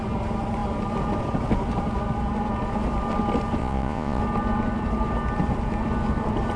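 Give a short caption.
A 750-watt, 48-volt fat-tire e-bike being ridden over grass at about 11 to 15 mph: a steady hum with a higher whine from the motor and 26x4-inch tyres over a rush of wind noise.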